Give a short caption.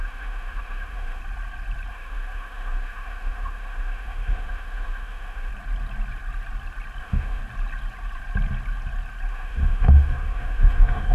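Sound picked up by an underwater camera.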